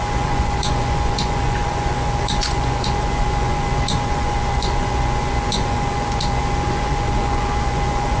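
Computer mouse clicking: about ten sharp, faint clicks at irregular intervals, over a steady faint electrical hum.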